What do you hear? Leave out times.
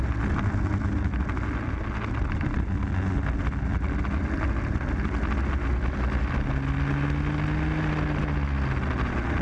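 Onboard sound of a Raket 120 two-stroke racing kart engine.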